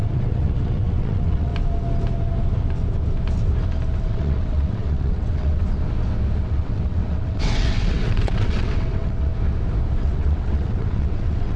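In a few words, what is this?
bus engine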